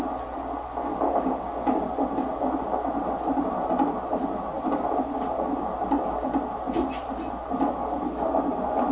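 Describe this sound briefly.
A baby's fetal heartbeat heard through a handheld Doppler monitor's speaker: a fast, rhythmic whooshing pulse.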